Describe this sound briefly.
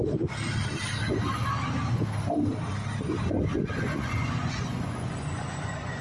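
Diesel semi tractor pulling a 53-foot dry van trailer, its engine rumbling as it drives past close by and swings into a turn.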